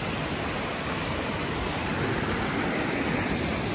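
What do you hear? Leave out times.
Steady rush of water pouring over a rocky cascade below a small waterfall.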